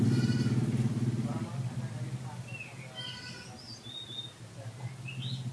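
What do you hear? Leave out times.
Oriental magpie-robin singing in short bursts of quick whistled and chattering notes, with pauses between phrases.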